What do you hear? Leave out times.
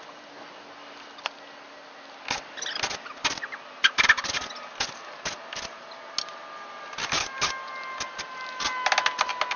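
Irregular sharp clicks, snaps and scrapes of hand work on a screen room's wooden frame, as screen and 1x2 batten strips are pulled away.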